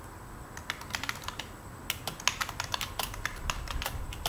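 Typing on a computer keyboard: a run of irregular, quick key clicks starting about half a second in.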